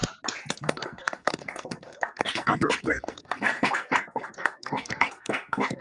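Scattered applause from several people on a video call, uneven hand claps coming through their computer microphones.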